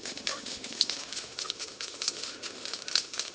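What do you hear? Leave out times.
Footsteps of several people walking on a dirt path: irregular scuffs, crunches and small clicks of sandals and feet.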